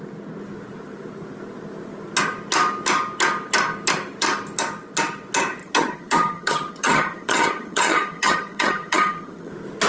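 Chipping hammer knocking slag off a freshly laid 7018 vertical-up fillet weld on steel plate: about twenty sharp metallic strikes, roughly three a second, with the steel ringing. A brief rough scraping burst follows near the end.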